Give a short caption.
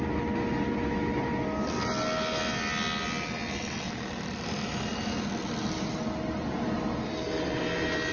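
Small table saw running steadily, a motor-and-blade whine over noise, with the whine shifting a few times as thin wooden boards are worked at the blade.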